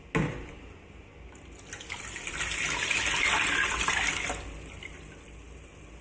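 A short knock, then milky liquid poured from a stainless steel saucepan into a plastic tub: a splashing pour that swells, peaks, and tails off into drips.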